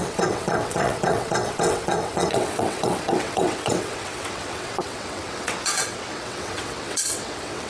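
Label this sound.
hammer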